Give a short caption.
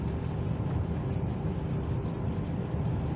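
Steady rumble of a moving passenger train heard from inside the carriage.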